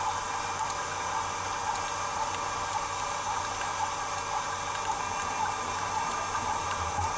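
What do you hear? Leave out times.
Steady underwater hiss.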